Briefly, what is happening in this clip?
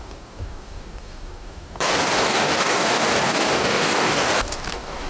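Shallow stream rushing over stones.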